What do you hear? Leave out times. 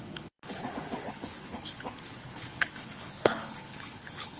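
A small knife cutting crisp water spinach stems over a metal basin.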